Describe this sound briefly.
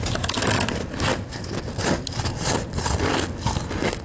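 Close-miked crunching of powdery molded shaved ice as it is bitten and chewed.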